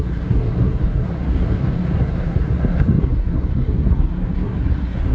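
Kymco Xciting 250i maxi-scooter's single-cylinder four-stroke engine running steadily under way, with wind noise on the microphone.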